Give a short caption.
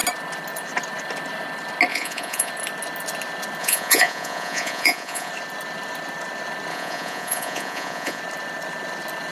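Eating sounds: quiet chewing of stir-fried instant noodles, broken by a handful of sharp clicks and knocks of wooden chopsticks against a wooden board and a small bowl, over a steady background hiss.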